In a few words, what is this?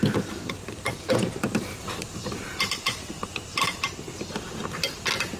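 fuel can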